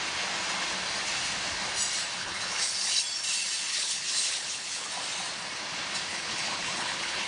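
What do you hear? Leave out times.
Freight train of CSX hopper cars rolling past close by: steady rumble and clatter of wheels on the rails, with high-pitched wheel squeal coming and going several times.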